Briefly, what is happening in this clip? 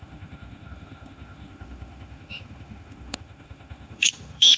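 Black francolin calling from its cage.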